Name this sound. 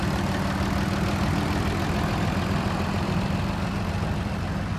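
tractor engine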